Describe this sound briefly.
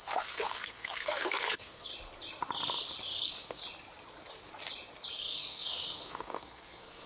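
Steady high-pitched insect chorus, with scattered splashes and trickles of water as vegetables are rinsed by hand in a running stream.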